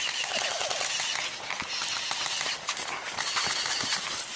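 Airsoft electric guns firing: a burst of rapid, even clacking shots in the first second, then scattered single shots and short bursts through the rest.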